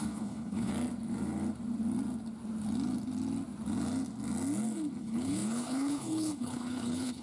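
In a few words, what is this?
jeep engine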